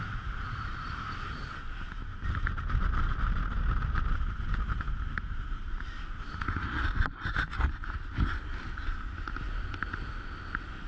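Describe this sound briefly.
Wind rushing over an action camera's microphone while skiing across snow, with skis running over the snow and a few knocks and clatters. It grows quieter in the later part.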